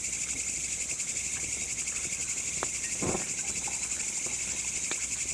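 A night chorus of crickets: a steady, rapid pulsing trill with no pause, and one brief soft knock about two and a half seconds in.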